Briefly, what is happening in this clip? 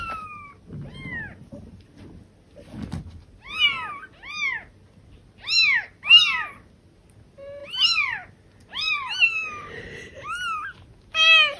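Bengal kittens mewing over and over.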